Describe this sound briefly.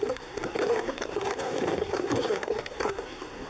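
Loosened handlebar camera tripod rattling and buzzing as the bicycle rides over a rough path, with a steady mid-pitched hum and many quick clicks.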